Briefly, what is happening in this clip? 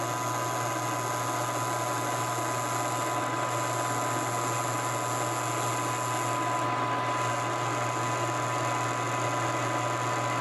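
Milling machine running steadily with no cut, its spindle motor and drive giving a constant hum with a thin whine as the 3/4 inch ball end mill spins freely.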